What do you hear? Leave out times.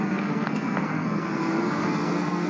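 A field of Volkswagen Gol race cars running on the circuit.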